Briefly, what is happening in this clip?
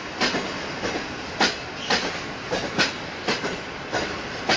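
Freight train of tank wagons passing close by.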